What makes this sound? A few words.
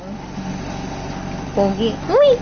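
human voice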